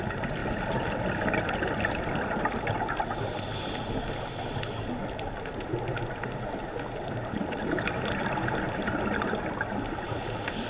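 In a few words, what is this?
scuba regulator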